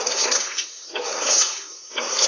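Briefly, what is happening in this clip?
Electrolux LT12B 12 kg top-loading washing machine agitating a load of bedsheets in water.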